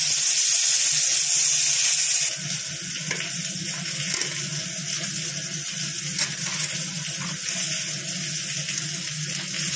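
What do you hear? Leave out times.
Indian mackerel frying in oil in a tawa pan: a steady, dense sizzle.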